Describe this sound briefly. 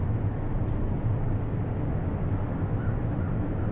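Songbirds calling.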